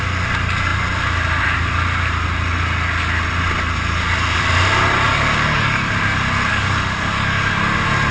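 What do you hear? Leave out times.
ATV engine running steadily as the quad rides a rough dirt trail.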